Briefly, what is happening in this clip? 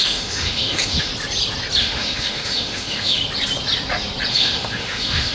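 A flock of domestic ducks and geese with ducklings, calling with a steady stream of short, high peeps and chirps.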